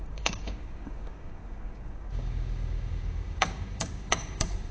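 Wrench clicking on a car battery's negative terminal clamp nut as it is worked back on. There is one sharp click about half a second in, then, from about three and a half seconds in, a run of evenly spaced sharp clicks, about three a second.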